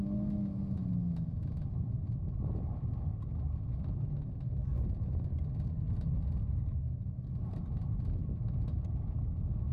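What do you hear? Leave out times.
Renault Clio's engine heard from inside the cabin, held in first gear and revving up and down as the car weaves through a tight slalom.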